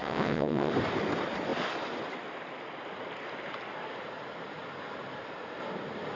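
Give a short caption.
Rushing water and a rider sliding down a Polin fibreglass body slide, with wind buffeting the microphone, the noise surging and dipping through the turns.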